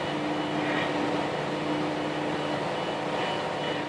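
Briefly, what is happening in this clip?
Construction machinery engine running steadily.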